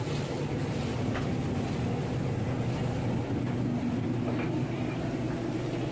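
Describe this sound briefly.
Steady low mechanical hum from a food-truck kitchen's running equipment.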